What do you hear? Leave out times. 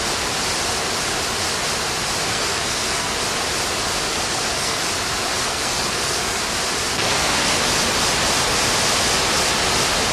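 Steady rush of a small waterfall and rapids pouring over rocks into a pool.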